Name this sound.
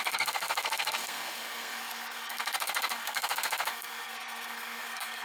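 hammer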